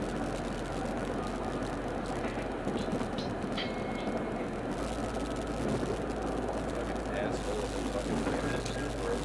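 A car cruising on a freeway, heard from inside the cabin: steady road, tyre and engine noise with a low hum.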